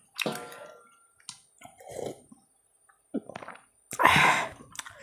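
Close-miked eating sounds from a person eating with her fingers: short chewing and smacking noises, then a louder, longer breathy sound from her open mouth about four seconds in.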